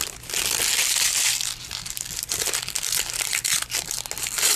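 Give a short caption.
Foil wrappers of Panini Certified football card packs crinkling and tearing in repeated bursts as they are ripped open and handled by hand, over a faint steady low hum.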